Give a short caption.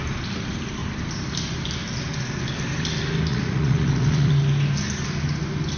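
Water splashing and dripping in a washbasin as hands are rubbed and rinsed at the tap, many small splashes and drips.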